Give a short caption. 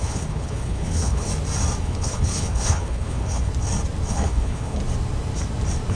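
Pencil lead scratching on drawing paper in many short, irregular sketching strokes, faint, over a low steady hum.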